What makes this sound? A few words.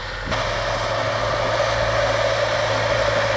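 tractor engine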